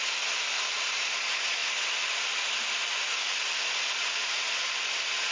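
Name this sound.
gas torch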